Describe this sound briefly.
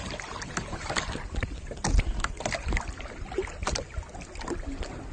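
Sea water lapping and sloshing against a small boat's hull.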